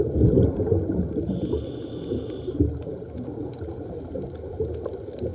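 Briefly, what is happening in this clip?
Scuba diver breathing through a regulator underwater.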